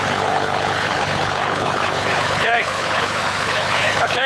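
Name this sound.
aircraft engine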